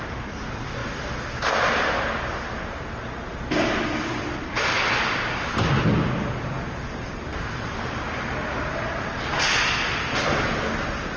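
Ice hockey skate blades scraping the ice in about six short strokes that each fade quickly, with a dull thud about five and a half seconds in.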